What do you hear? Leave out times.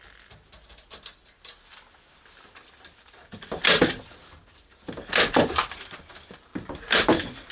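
Carpentry work on OSB wall boards.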